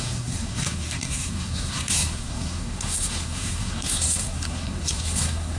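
Fillet knife cutting down the side of a rock bass through its tough scaled skin and flesh, with scattered crunching clicks as the blade works through. The sharpest click comes about two seconds in.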